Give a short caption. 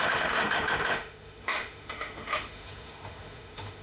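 A spatula knocking and scraping in a steel pan of thick porridge.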